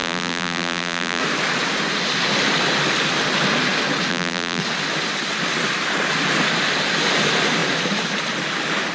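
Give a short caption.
Small sea waves washing onto a sandy shore: a steady hiss of surf that swells and ebbs slowly.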